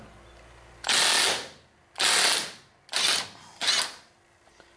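Milwaukee M18 cordless impact driver hammering in reverse in four short bursts, breaking loose and unscrewing a drill chuck from its spindle.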